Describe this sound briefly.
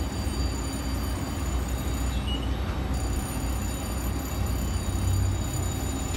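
Steady low rumble with a constant machine hum: the noise of a jet bridge docked at a parked airliner's door.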